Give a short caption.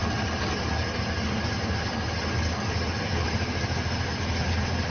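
Heavy truck's diesel engine running steadily, heard from inside the cab as the truck drives.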